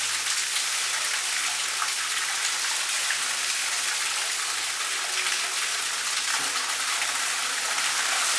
Soundscapes > Indoors
Filling a tub at Apollo Hydrotherapy Municipal Baths in Ikaria, Greece. Recorded using a Zoom H2essential recorder.